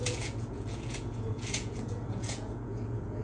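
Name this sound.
spoon in pan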